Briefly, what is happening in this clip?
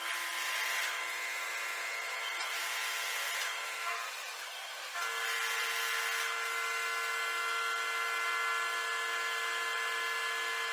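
Metal lathe running while a threading insert cuts an external thread on a metal shaft.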